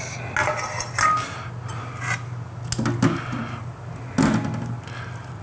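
A few separate clinks and knocks of crockery and serving utensils as a ceramic dish is uncovered and food is plated, one short ringing clink about half a second in and a louder knock about four seconds in.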